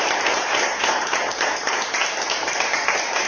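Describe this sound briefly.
Applause.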